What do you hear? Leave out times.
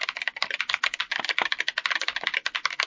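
Fast typing on a 60% mechanical keyboard with Zeal Clickiez 40g switches in an aluminium case with an FR4 plate and SA-profile ABS keycaps: a dense patter of keystrokes.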